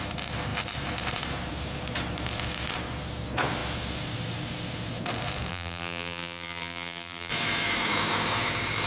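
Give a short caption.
Irregular metallic clicks and knocks of a large wrench being worked on a heavy bolt.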